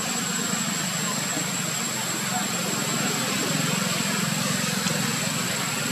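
Steady background hum and hiss with a constant thin high-pitched whine running through it; no distinct event stands out.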